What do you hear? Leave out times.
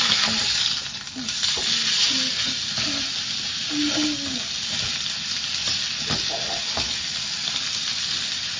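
Sirloin steak sizzling as it sears in a small metal camping pot.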